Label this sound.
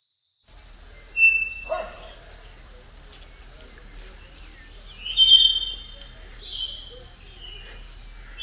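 insects and birds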